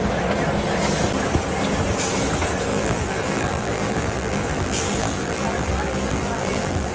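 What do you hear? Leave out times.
Hardboard production line machinery running: a steady mechanical din with a faint hum, broken by frequent irregular sharp clicks and knocks.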